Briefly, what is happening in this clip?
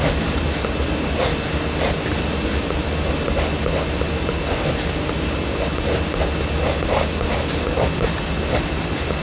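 Mechanical pencil drawing on sketchbook paper: faint, irregular scratching strokes as lines are drawn.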